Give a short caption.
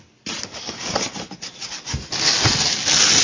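Trading card box and foil-wrapped card packs being handled.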